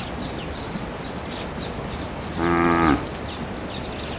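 A cow moos once, a short call of about half a second, a little past halfway through.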